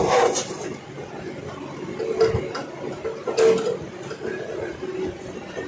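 Handling rustle, then a few light clicks as multimeter probe tips tap and scrape on the metal switch contacts inside a rice cooker's base, the sharpest click nearly three and a half seconds in.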